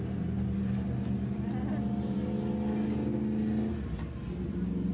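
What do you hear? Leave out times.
A motor running with a steady low hum.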